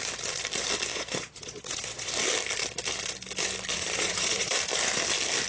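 Small clear plastic bag crinkling and rustling as it is handled and opened to get a tool out, with two sharper, louder crackles near the end.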